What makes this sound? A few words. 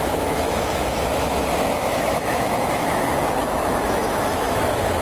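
freight train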